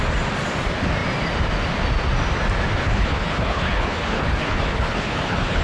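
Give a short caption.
Steady outdoor ambience.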